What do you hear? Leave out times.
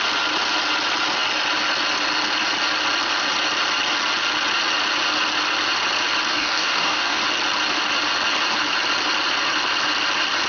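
Metal lathe running.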